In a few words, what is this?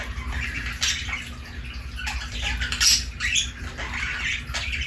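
parakeet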